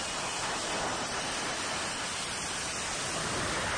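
F-35B's F135 jet engine running at high power for a short takeoff, heard as a steady hiss-like rush of noise with no change in pitch.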